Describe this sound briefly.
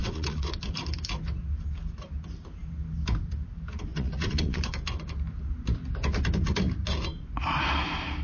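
Scattered small clicks, taps and scrapes from handling tools and copper water pipe, in two busy spells.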